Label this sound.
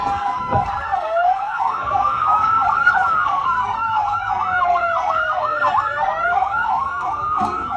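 siren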